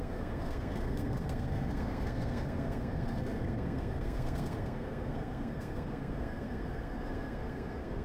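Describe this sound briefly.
Scania DC9 five-cylinder diesel engine of a bus heard from inside the passenger cabin, running steadily and loud under load on a climb, with small rattles from the interior.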